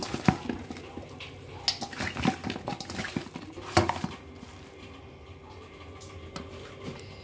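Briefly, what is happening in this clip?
Raw mutton pieces and potato chunks being mixed by hand with salt and spices in a stainless steel bowl.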